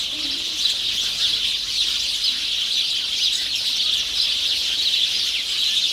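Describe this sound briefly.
A dense, unbroken chorus of many birds chirping and calling, with no pauses.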